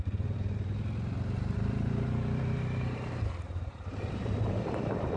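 An engine running steadily, dipping briefly about three seconds in, then a rougher rushing noise.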